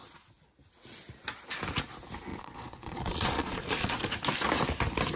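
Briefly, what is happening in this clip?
Cardboard packaging and paper leaflets handled by hand: rustling, scraping and sliding in irregular bursts, with a few short pauses.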